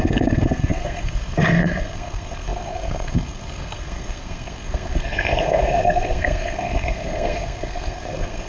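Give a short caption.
Muffled underwater noise picked up through an action camera's waterproof housing.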